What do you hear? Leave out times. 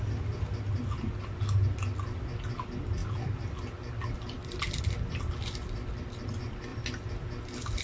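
Crispy battered fried chicken crackling as it is torn apart by hand and chewed: scattered small crunches and clicks.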